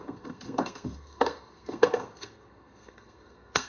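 Kitchen handling noise: several sharp knocks and clinks of spice containers and utensils at the counter, the loudest near the end.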